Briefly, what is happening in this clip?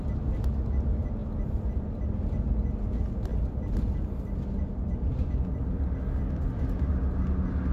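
Inside the cab of a 2008 Blue Bird All American school bus on the move: the rear-mounted CNG engine drones low under steady road noise, its note rising and falling as the bus drives up a freeway on-ramp. A few short clicks and rattles come through.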